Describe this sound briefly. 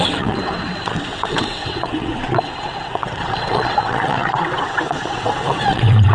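Underwater sound of a scuba diver.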